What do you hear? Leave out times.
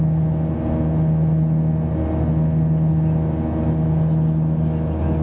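Jet engines of a Boeing 737 airliner heard inside the cabin.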